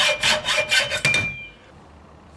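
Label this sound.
hacksaw and drill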